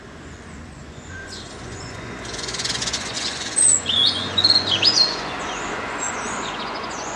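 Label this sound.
bird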